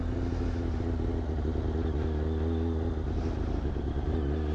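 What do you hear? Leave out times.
Motorcycle engine running at low speed.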